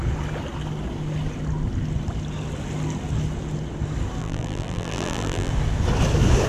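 Small shore waves lapping at the water's edge with wind buffeting the microphone; a louder wave washes up about five seconds in. A faint steady low hum runs underneath.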